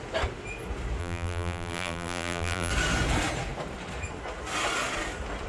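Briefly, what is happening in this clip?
Passenger car rolling slowly along the rails: a steady low rumble from the wheels with irregular clanks and knocks, heard from aboard the moving train.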